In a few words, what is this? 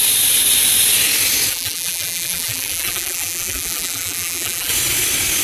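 pressure cooker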